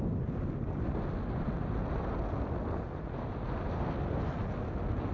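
Heavy wind noise on the microphone aboard a sailing yacht in strong gusts, with water rushing along the hull.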